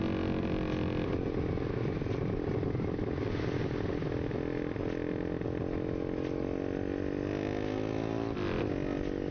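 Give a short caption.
Yamaha Vixion single-cylinder four-stroke, bored up to about 200 cc, pulling hard under full throttle.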